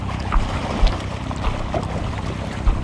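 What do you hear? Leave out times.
Wind on the microphone over small waves washing against a rocky shore, with a few short knocks of footsteps and bucket handling on the stones.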